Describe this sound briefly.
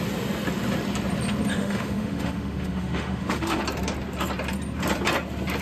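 Sany SY95C excavator's diesel engine running steadily while the boom and arm are worked.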